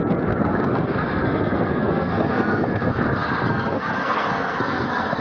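Jet airliner's engines running as it flies low over the runway, heard through strong wind buffeting on the microphone.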